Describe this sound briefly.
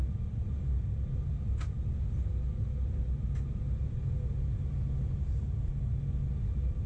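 Cabin noise inside an Embraer E175 regional jet on the ground: a steady, loud low rumble with a faint steady hum from its GE CF34 turbofans at low power, typical of taxiing. A few faint clicks sound through it.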